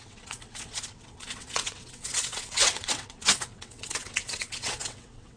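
Foil trading-card pack being torn open and crinkled by hand: a run of sharp crackles, loudest and densest around the middle, stopping shortly before the end.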